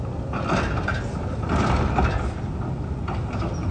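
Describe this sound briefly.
Garbage truck engine running steadily.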